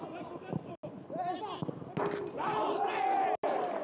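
Footballers shouting and calling on the pitch, with sharp thuds of a football being kicked; the hardest kick comes about two seconds in, after which the shouting grows louder.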